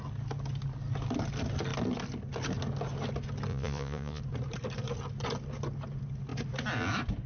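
A boat's motor runs steadily at a low hum, with scattered clicks and knocks from live Dungeness crab shells clattering against each other and the sides of a plastic cooler.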